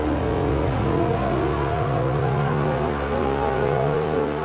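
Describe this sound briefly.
GM 4.8 L LS V8, fitted with a big COMP LSR camshaft and Edelbrock E-Street cylinder heads, making a wide-open-throttle engine-dyno power pull.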